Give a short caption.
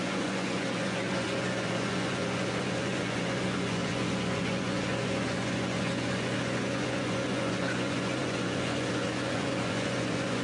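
Steady electric hum of aquarium pump equipment with an even hiss of moving water and air, unchanging throughout.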